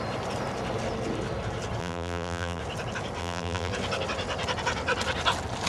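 Border collies panting as they trot along, with footsteps crunching on a gravel path that grow louder and quicker in the second half.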